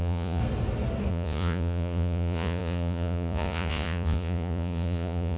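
Spicy jjamppong broth and vegetables poured from a wok into a noodle bowl, with short splashes and wok clatter, over a steady low kitchen rumble.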